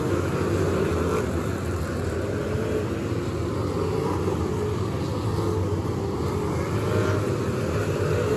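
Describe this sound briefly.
A pack of figure-8 race cars running at race pace, their engines blending into one steady, loud drone with no letup.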